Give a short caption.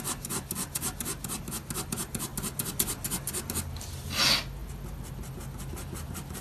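Fine-tip pen hatching on paper: a quick run of short scratchy strokes laying down layers of lines.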